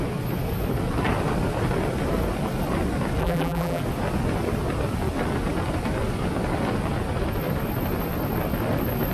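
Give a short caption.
Steady rush of wind over a helmet-mounted action camera at riding speed, with a Harley-Davidson Sportster 883's air-cooled V-twin engine running underneath. The noise stays even throughout, heaviest in the low end.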